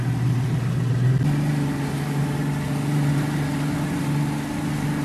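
A boat's engine running steadily under way, its hum stepping up in pitch about one and a half seconds in as it speeds up.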